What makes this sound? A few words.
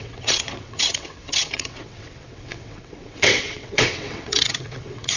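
ratchet wrench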